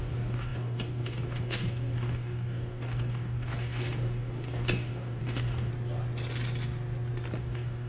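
Poker chips clicking as players riffle and handle their stacks, a run of light, irregular clicks with a couple of sharper ones about one and a half and four and a half seconds in. A steady low hum runs underneath.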